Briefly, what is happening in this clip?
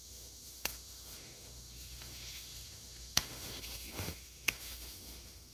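Garden herb stems snapped off by hand.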